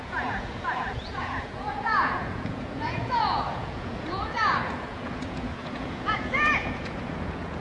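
Distant voices: short, high-pitched calls and shouts come one after another, over a faint steady low hum.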